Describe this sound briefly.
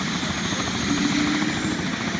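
Eurocopter EC130 turbine helicopter running on the ground with its main rotor spinning up before lift-off.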